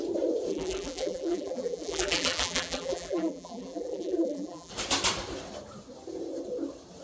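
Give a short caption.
Several Alföldi-Körösi tumbler pigeons cooing continuously, their calls overlapping, with a few short rustling noises in between.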